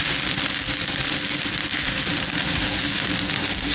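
Sliced mushrooms and onion rings frying in oil on a hot flat-top griddle (plancha): a steady sizzling hiss with small crackles.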